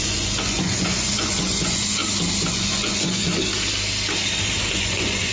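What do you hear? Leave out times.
Automated laser welding line for connectors running: a steady low hum from its vibratory bowl feeder under a constant hiss, with runs of quick repeated clicks from the machine's moving parts.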